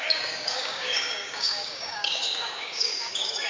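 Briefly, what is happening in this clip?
Live basketball play in an echoing gym: the ball bouncing on the hardwood floor, sneakers squeaking, and players and onlookers calling out.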